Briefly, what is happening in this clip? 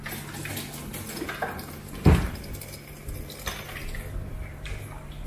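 Minced beef frying in a frying pan on a gas hob, with a spatula scraping and clattering against the pan.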